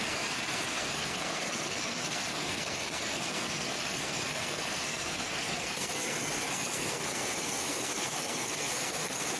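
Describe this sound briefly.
Heavy rain with muddy stormwater runoff rushing and splashing down a slope in a steady torrent.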